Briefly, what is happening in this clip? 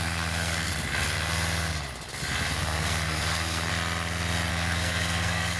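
Paramotor trike's engine and propeller running steadily.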